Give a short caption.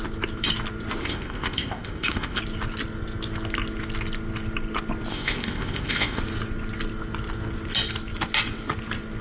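Cutlery clicking and scraping on dishes, many small clinks over a steady low hum, with a few louder clinks scattered through.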